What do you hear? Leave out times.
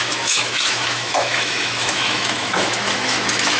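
Kitchen knife knocking and scraping on a wet plastic cutting board as red gurnard are cut into fillets, in irregular sharp knocks.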